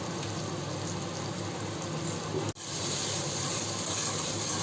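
Spice paste sizzling steadily in hot mustard oil in a steel kadai while it is fried down. The sound cuts out for an instant a little past halfway.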